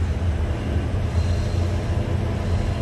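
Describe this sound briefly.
Steady low rumble of idling cars and road traffic stopped at a railroad crossing.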